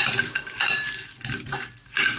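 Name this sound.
spoon and bowl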